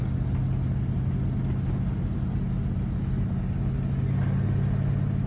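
A 1939 Ford street-rod truck's engine running at a steady cruise, heard inside the cab with road noise. A steady low engine note holds evenly throughout.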